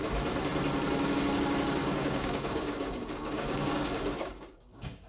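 Sewing machine running steadily, stitching a seam at the base of a tote bag, then stopping about four and a half seconds in, followed by a few light clicks.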